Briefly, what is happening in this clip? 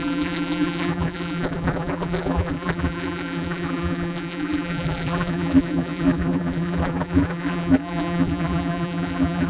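BMW GS motorcycle engine running at a steady road pace, its note holding fairly level, under heavy wind rush on the microphone.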